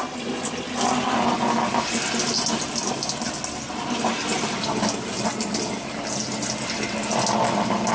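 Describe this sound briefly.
Kitchen tap running into a stainless steel sink.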